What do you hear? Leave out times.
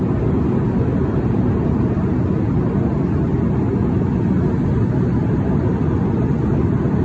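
Steady low cruise roar inside an Airbus A350-900 airliner cabin, airflow and engine noise at altitude, shifting slightly in level a few times.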